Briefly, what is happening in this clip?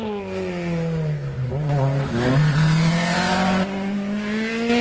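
Rally car engines revving hard on a tarmac stage, the pitch climbing and dropping with gear changes and braking.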